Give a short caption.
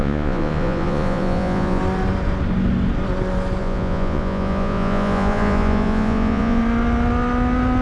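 Kawasaki Z800's inline-four engine running through an Akrapovic exhaust, heard from the rider's seat under way.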